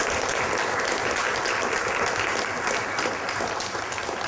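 Lecture-hall audience applauding: sustained, even clapping that slowly tapers off near the end.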